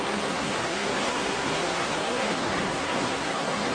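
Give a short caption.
Loud, steady rush of churning whitewater rapids, heard up close from a small inflatable raft riding through them.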